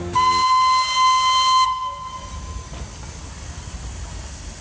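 Darjeeling Himalayan Railway steam locomotive sounding its whistle once, a steady high blast with a steam hiss, lasting about a second and a half and starting a moment in.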